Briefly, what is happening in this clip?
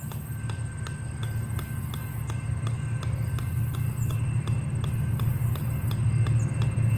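Golf ball bouncing on the steel head of an 8-pound sledgehammer.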